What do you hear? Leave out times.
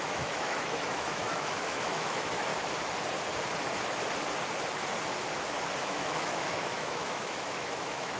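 Heavy rain falling steadily.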